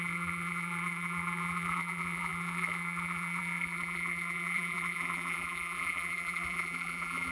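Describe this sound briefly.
Kawasaki Z750's inline-four engine at track speed, heard close from a camera on its crash bung, under constant wind rush.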